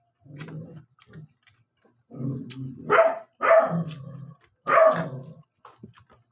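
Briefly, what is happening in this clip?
A dog barking.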